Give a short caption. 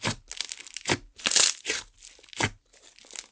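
Fingers poking, pinching and pressing foamy slime in a jar, giving a quick, irregular run of crackles that come in clusters with short pauses between.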